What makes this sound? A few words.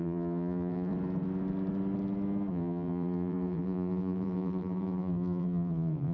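motorcycle engine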